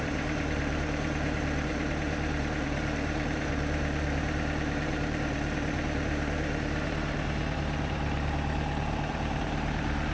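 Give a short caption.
Mercruiser 3.0-litre four-cylinder inboard engine idling steadily on a newly fitted carburetor, its mixture and idle screws just adjusted so that it runs smoothed out.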